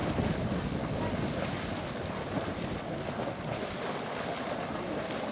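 Small geyser vent in a hot-spring basin boiling and splashing, a steady rush of churning water and steam, with wind buffeting the microphone.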